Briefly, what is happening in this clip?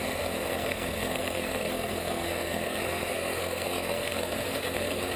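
Racing kart's engine running hard at a steady loud level, recorded on board the kart, its pitch rising and falling slightly as the driver laps the track.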